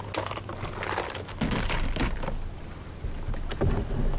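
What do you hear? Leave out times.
Scattered clicks and knocks of fishing gear handled aboard a plastic kayak.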